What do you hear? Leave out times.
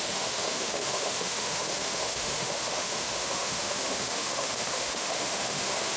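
Waterfall pouring onto rocks close by: a steady, unbroken rush of water.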